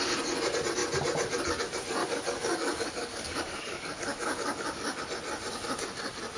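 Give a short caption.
Toothbrush bristles scrubbing through a hedgehog's quills: a scratchy rasping in rapid strokes as matted food is worked out.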